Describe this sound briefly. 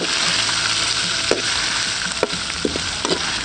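Minced spice paste with chili dropped into hot soybean oil in a wok.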